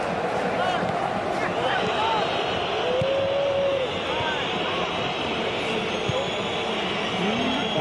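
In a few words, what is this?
crowd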